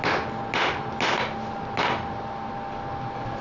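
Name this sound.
power hammer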